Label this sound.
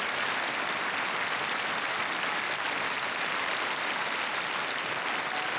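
audience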